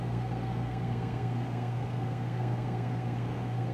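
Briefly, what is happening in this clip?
Steady low hum that runs without change.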